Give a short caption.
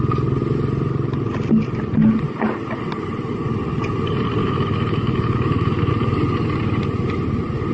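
Steady low background rumble with a faint even hum above it, broken by a few short knocks.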